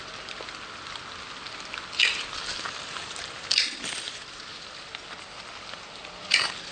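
Hand pruning shears snipping green water shoots off an apple tree during summer pruning: three separate sharp snips.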